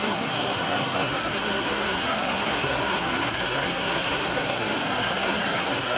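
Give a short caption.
Diesel engine of a Sakai single-drum vibratory road roller running steadily while it compacts a stabilized soil road base.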